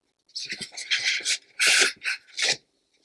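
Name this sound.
paintbrush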